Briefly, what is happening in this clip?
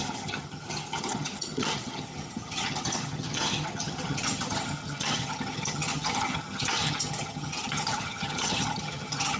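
Hand-cranked wooden automaton of maple, mahogany, basswood and brass running, with a steady clatter of its wooden gears and linkages.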